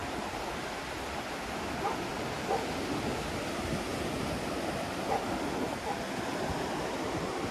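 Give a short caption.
Surf breaking and washing up a sandy beach, a steady rushing sound.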